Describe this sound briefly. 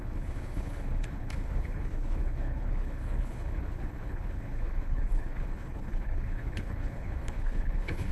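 Inside a car driving slowly: steady low engine and road rumble, with occasional light clicks and rattles.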